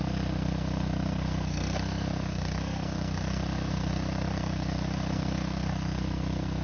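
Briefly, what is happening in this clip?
The SuperHandy 20-ton log splitter's 209cc single-cylinder gas engine running steadily at constant speed, driving the splitter's hydraulic pump.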